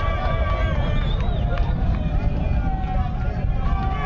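Voices shouting and calling out across an outdoor football pitch during play, some calls long and drawn out, over a steady low rumble.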